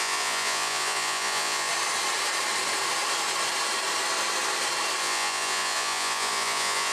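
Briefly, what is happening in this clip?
Pet hair dryer blowing steadily, an even rush of air that never pauses, while a puppy's curly coat is brushed out.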